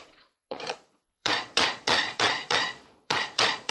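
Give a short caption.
Hammer tapping a flat blade along the rim of a clothes-dryer door, cutting away the old door felt and its glue.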